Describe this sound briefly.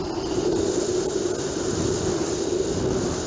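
Steady wind rushing over the camera microphone in paraglider flight, a continuous noisy rush with a low hum and hiss.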